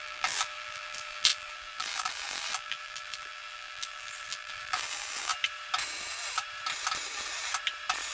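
Wire-feed welder arc crackling and hissing on a frame of 20 mm steel square tube, laid down as a run of short welds, each about half a second to a second long, starting about two seconds in. A few light clicks come before the welding, and a steady faint hum lies under it.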